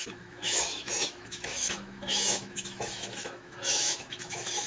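A person slurping instant ramen noodles from a cup: a run of loud sucking slurps with breaths in between.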